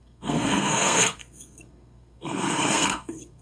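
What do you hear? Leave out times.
Kinetic sand being dug into with a metal fork and sliced with knives: soft gritty crunches and scrapes as the packed sand cuts and crumbles.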